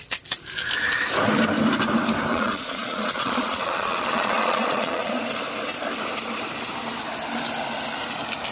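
Garden hose with no nozzle, thumb pressed over the open end, spraying a hard jet of water into a bucket of car soap and water and churning it into thick suds. A steady rushing hiss starts about half a second in and grows stronger a little later.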